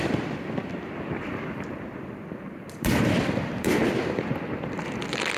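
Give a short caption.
Aerial fireworks shells bursting in a public display.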